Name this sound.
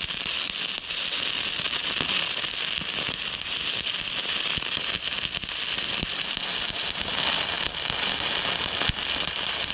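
welding arc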